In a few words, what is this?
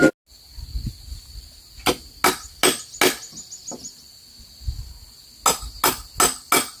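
rooster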